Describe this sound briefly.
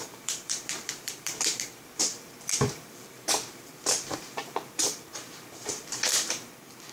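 Irregular light clicks and taps from a small capped bottle being handled in the fingers.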